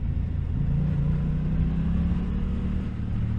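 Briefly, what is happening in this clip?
Yamaha motorcycle engine heard from the rider's seat while riding a winding road, its pitch rising and falling with the throttle over steady wind noise.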